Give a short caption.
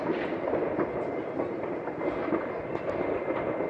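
Many fireworks and firecrackers going off at once across the city, their distant bangs and crackles overlapping into a steady, dense din.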